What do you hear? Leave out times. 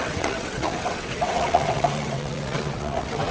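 Background chatter of voices in a gymnasium.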